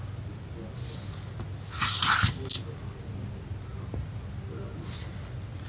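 Paper pages of a large picture book being turned by hand: a brief rustle about half a second in, a longer rustle ending in a sharp flap of the page around two seconds in, and another faint swish near the end.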